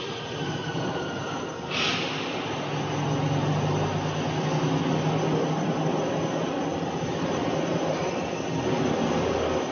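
CNC router spindle milling a carbon steel plate with a coolant-fed end mill: a steady high whine over dense cutting and grinding noise, with a short loud rasp about two seconds in.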